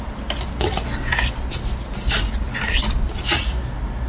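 Handling of postcards and paper: a few brief, soft rustles and slides as the cards are picked up and shuffled, mostly in the second half.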